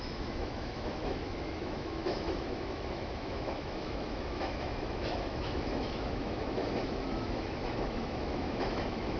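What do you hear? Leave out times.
Meitetsu Gamagori Line electric train running between stations, heard from aboard: a steady rumble of wheels on the rails.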